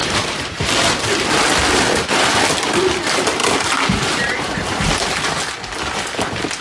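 Cardboard box and paper packing rustling and crinkling as the box is handled and pulled open, in a run of short, irregular scrapes and crackles.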